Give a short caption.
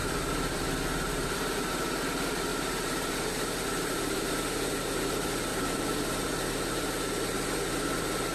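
Large band sawmill running steadily, its blade ripping old acacia timber on the log carriage, with a thin high whine over the machine's even hum.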